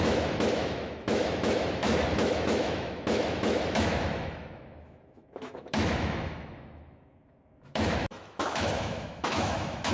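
A pistol fired rapidly on an indoor range, about ten shots in the first four seconds and one more about two seconds later, each shot followed by a long fading echo. From about eight seconds in, a shotgun fires a quick string of shots.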